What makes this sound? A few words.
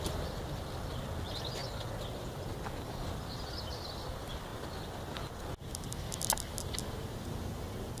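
bird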